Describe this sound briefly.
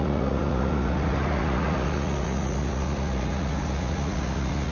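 Engine of a stand-on lawn mower running steadily at mowing speed.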